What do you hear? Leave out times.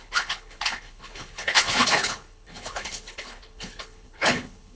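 Scattered knocks and clicks.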